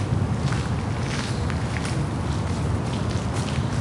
Porto, Jardins do Palácio de Cristal do Porto - ducks
a few ducks walked across one of the pathways in the park. the recorder draw their attention for a brief moment. they jabbered around it and continued their way. calls of other birds living in the park in the background.